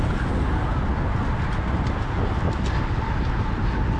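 Wind buffeting a bicycle-mounted action camera's microphone at race-sprint speed: a loud, steady rush, heaviest in the low end, with road and tyre noise beneath it.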